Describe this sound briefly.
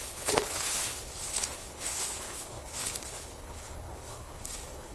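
Hands loading a roll of 120 film into a Mamiya RB67 film back: a series of sharp clicks and snaps of the back's parts, with the foil film wrapper crinkling.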